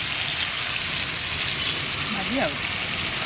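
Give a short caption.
Masala-coated avoli (pomfret) fish pieces sizzling in hot oil on a flat iron pan.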